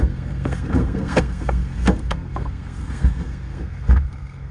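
Hard plastic centre console and cup holder unit of a Jeep Wrangler TJ being lifted and slid out, giving a string of irregular knocks and clunks, the loudest about four seconds in.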